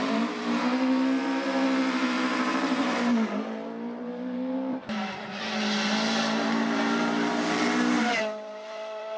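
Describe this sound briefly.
Rally car engines at full throttle: a Ford Escort rally car grows louder as it approaches, its engine note climbing and dropping back with several quick gear changes. After an abrupt change, other rally cars rev hard and accelerate, one of them a Peugeot 205.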